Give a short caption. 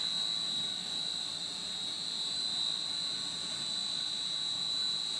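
Snack pellet extrusion line running: a steady machine hum with a constant high-pitched whine over it.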